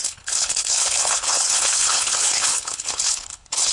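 Thin clear plastic bag crinkling as it is handled and opened to get at a strip of packaged diamond-painting drills. The crinkling breaks off briefly about half a second in and again just before the end.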